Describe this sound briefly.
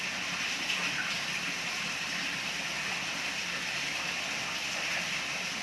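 Water pouring steadily from the tiered spillways of a small decorative rock waterfall and splashing into the pond below.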